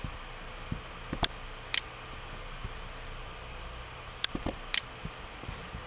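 Computer mouse clicking: about six sharp single clicks spread out, three of them in quick succession about four and a half seconds in, over a low steady hum.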